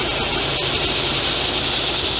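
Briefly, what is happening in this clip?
Chickens clucking.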